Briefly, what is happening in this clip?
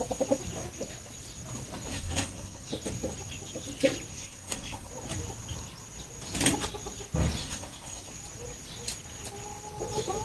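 Hens clucking faintly in several separate bouts, with quiet stretches between them.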